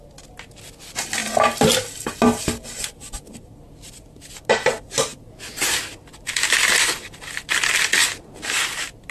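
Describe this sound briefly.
Gritty crunching and scraping of dry crumbled concrete grit and dust as hands dig into it, squeeze it and rub it in a plastic bucket, in repeated strokes with pauses between.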